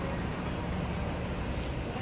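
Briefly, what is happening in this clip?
Steady outdoor background noise like road traffic, with faint voices.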